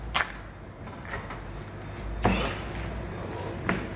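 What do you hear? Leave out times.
A whole lamb carcass being butchered on a plastic cutting board.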